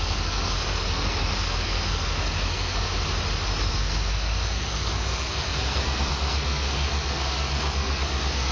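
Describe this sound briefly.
Heavy rain pouring steadily, over the low, steady rumble of a diesel locomotive's two-stroke EMD engine running.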